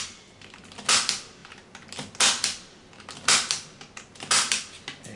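Impact punch-down tool snapping five times, about one snap a second, as it seats and trims the conductors of a Cat5e/Cat6 cable into the insulation-displacement terminals of a patch panel.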